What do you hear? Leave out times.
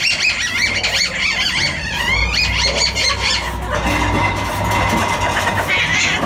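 Asian palm civets in a wire breeding cage giving high, wavering squeals and chirps, over and over in short bursts with brief pauses.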